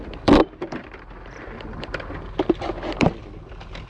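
Handling knocks from a phone camera bumping against the vehicle's window frame: a sharp knock about half a second in, lighter clicks, and a second sharp knock about three seconds in.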